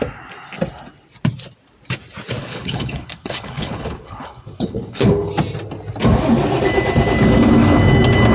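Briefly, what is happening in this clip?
Scattered knocks and clicks inside a tractor cab.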